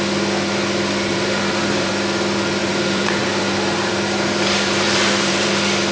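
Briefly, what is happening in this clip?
Steady low electrical hum with a faint hiss, broken by a few faint short clicks.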